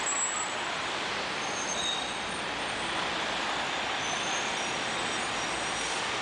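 Busy city street traffic noise with a transit bus's engine running as it drives past, a steady roar.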